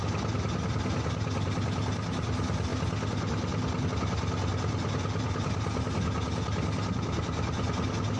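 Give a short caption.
Wooden fishing boat's engine running steadily, a constant low drone that neither rises nor falls.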